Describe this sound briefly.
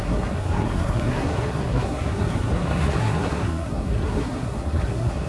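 Thunder rumbling over steady rain.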